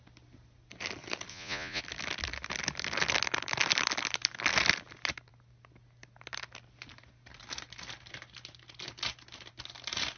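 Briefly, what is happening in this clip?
Crinkly plastic packaging of squishy toys being handled and crumpled, in irregular bursts of rustling.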